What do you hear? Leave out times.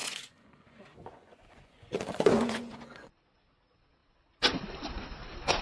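Car tyre crushing objects one after another.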